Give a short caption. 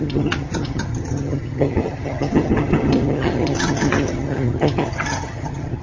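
201 series electric train running into a station, heard from inside the driver's cab: a steady low running rumble with irregular sharp clicks as the wheels pass over rail joints and points.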